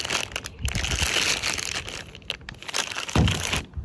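Clear plastic bags of wiring parts crinkling and rustling as they are handled, in irregular bursts, with a louder crackle about three and a half seconds in as they are put down on the car's hood.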